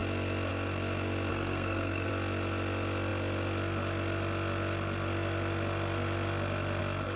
Sound effects > Objects / House appliances
MACHAppl-Samsung Galaxy Smartphone, CU Bodum Bistro Electric Milk Frother, Start, Run, Stop Nicholas Judy TDC
A Bodum bistro electric milk frother starting, running and stopping.
electric, milk-frother, Phone-recording, run, start, stop